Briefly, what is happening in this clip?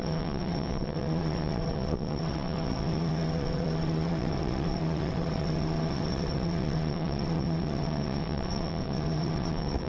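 Bass Cat Lynx bass boat on a top-speed run, its Mercury outboard held at a steady high throttle. A constant engine drone with a high whine runs under a broad rush of wind and water, with no change in pitch.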